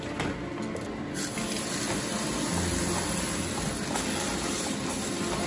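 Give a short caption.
Kitchen tap running steadily onto salad leaves in a plastic colander in the sink while hands wash them.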